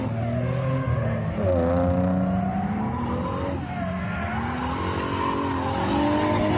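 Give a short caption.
1JZ straight-six in a Nissan 240SX drifting, its revs rising and falling over and over while the rear tyres skid.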